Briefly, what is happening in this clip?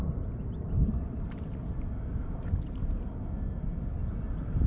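Steady low wind rumble on the microphone over open water.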